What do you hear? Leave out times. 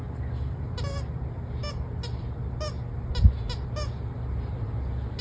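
Squeaky dog toy ball squeaking again and again in short squeaks as a dog chews it.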